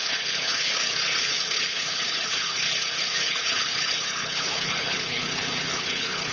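Honda GX270 single-cylinder engine of a Baldor Powerchief PC50H 5000 W generator running steadily, freshly filled with new oil after diesel was drained from the crankcase, with the smoke from the diesel burning off.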